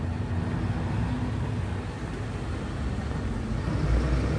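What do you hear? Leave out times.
City street traffic: a steady rumble of passing motorbike and car engines, with people's voices in the background.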